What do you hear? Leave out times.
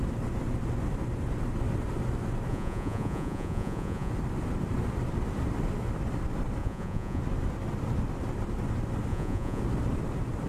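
Motorcycle riding at a steady cruise with heavy wind noise over the engine.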